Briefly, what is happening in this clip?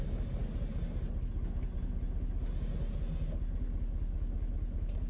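An engine idling steadily close by, loud and low throughout. Over it, a cordless drill spins a benchtop wire stripping machine in five short runs while insulated copper wire is fed through.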